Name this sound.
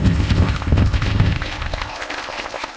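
wind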